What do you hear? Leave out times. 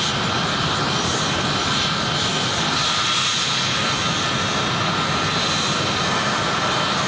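Turbofan engines of large military jets taxiing: a steady jet rush with high whining tones.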